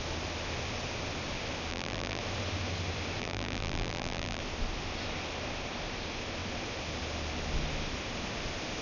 Made this recording to share with the community. Recorded what I was hearing outside my bedroom window. It's a combination of various sounds for about 33 minutes. I did normalize the track a little bit and added a Low Shelving EQ filter. There are mic bumps and movements that you'll need to take out or edit out. I hope it's may be useful for your project. The rustling sound coming from Palm Trees can be used for other types of trees blowing in the wind.